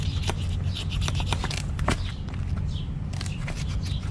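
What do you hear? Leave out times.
Edge of a metal multi-tool plate scraping down a wooden stick, shaving off thin curls to use as fire tinder.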